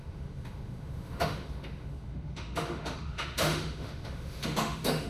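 Sharp knocks and clunks from a Roman chair knee-raise station as knee tucks are done on it: about five irregular knocks, the loudest near the middle, over a steady low hum.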